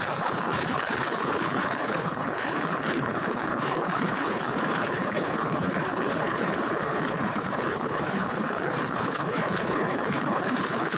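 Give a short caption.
Steady, even rushing drone of a Seastreak ferry under way: engine noise mixed with the rush of its passage through the water and air.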